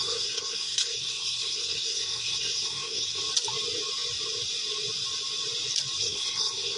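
A steady hiss with a few faint ticks as sliced onion and garlic pieces drop into a pot of chickpeas in water.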